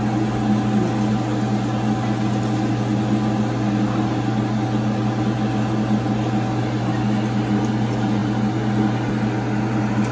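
Steady low hum of a kitchen exhaust fan over donuts frying in a pan of oil, with the oil sizzling. It all cuts off suddenly near the end.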